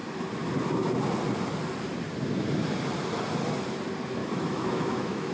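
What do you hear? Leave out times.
Longboard wheels rolling over a concrete parking-garage deck: a steady rumble that swells and fades as the board speeds and slows, with wind rushing over the microphone.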